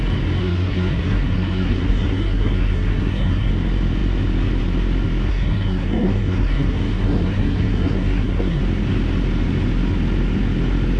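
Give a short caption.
BMW S1000RR inline-four engine running steadily at low revs up close, idling and rolling slowly with no big revs.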